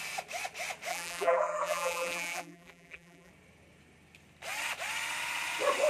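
Cordless drill/driver motor test-run in two bursts of about two to three seconds each, about two seconds apart. The trigger is squeezed and eased so the whine rises and falls. The chuck spins freely without jamming.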